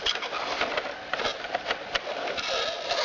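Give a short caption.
Rustling and scraping of a concertina-folded card instruction manual being handled and set out on a wooden tabletop, with many small ticks and taps of the card.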